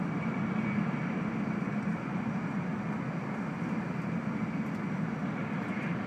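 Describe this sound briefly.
E2 series Shinkansen running at speed, heard from inside the passenger cabin: an even, constant low drone with a rushing hiss of wheels, rails and air over it.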